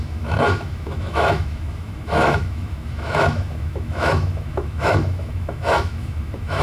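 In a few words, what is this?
chisel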